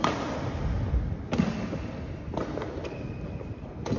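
Badminton rackets striking a shuttlecock during a rally: a series of sharp hits, roughly one a second, each with a short echo.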